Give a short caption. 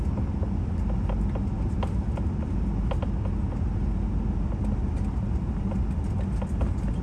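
Cabin noise of a Boeing 737-800 rolling out on the runway after touchdown: a loud, steady low rumble from the wheels and CFM56-7B engines, with occasional short knocks and rattles.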